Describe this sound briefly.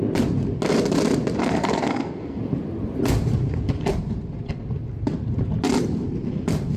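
Daylight aerial fireworks.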